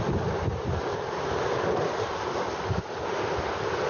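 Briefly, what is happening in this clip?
Surf washing onto a beach, heard as a steady rush, with wind buffeting the microphone in irregular gusts.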